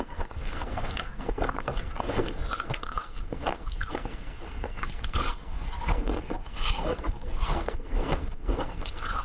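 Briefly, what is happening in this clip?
Teeth biting and crunching through hard frozen passion-fruit ice, with many sharp cracks in quick succession and chewing of the broken ice.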